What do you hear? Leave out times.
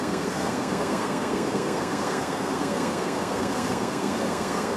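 Steady rushing of sea water along the bow of a ship under way, mixed with wind.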